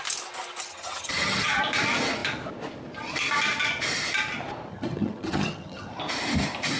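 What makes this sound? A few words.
spray can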